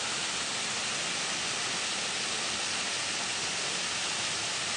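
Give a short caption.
Small forest waterfall pouring into a rocky pool: a steady rushing hiss of falling water.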